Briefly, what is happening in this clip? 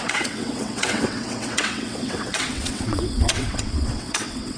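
Blade chopping bamboo.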